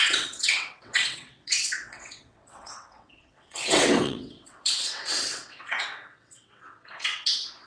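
Close-miked wet eating sounds: fingers squishing rice with curry, chewing and lip smacks in quick, irregular bursts. About three and a half seconds in comes a longer, louder sound as a handful of food goes into the mouth.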